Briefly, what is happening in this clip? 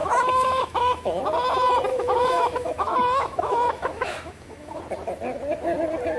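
Backyard hens clucking and murmuring continuously as they feed, with many sharp taps of beaks pecking feed from a plastic tray.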